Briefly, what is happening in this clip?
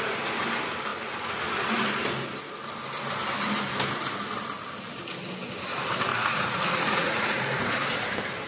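Piko model steam locomotive running along the track: a steady motor hum under a continuous rattling noise from the wheels and running gear, swelling and fading as it goes.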